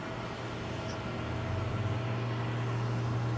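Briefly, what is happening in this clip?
Airbus A321-200's twin turbofan engines at taxi power: a steady jet whine over a constant low hum, swelling and easing slightly as the airliner rolls along the taxiway.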